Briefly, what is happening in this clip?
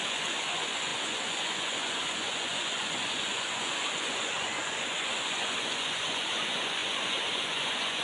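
Steady rush of shallow water cascading over a broad sloping rock face at a waterfall.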